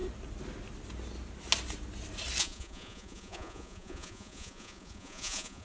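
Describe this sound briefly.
Green corn husks being torn and stripped from the cob by hand: a few short papery rips.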